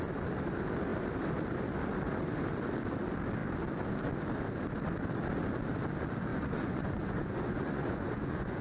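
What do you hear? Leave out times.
Steady rush of wind and tyre noise from a car cruising at highway speed.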